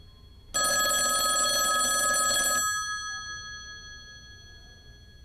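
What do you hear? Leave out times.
Telephone ringing.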